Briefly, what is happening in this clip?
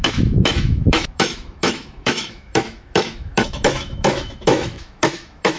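Small hammer tapping nails through a plywood drawer bottom into the drawer's pine sides, tacking it in place.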